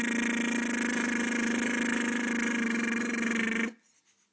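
A person's voice holding one long, loud, buzzing drone at a steady pitch, made to amuse a baby. It cuts off suddenly about four seconds in.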